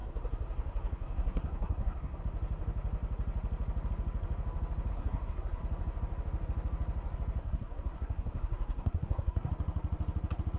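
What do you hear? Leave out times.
Royal Enfield Bullet 500's single-cylinder four-stroke engine running steadily under way, its exhaust beat an even low pulse.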